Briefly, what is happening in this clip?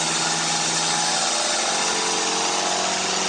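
A homemade band sawmill running at full speed, its band blade ripping lengthwise through a sengon (albizia) log to cut boards. The sound is a steady, loud sawing noise over a machine hum whose pitch drifts up and down.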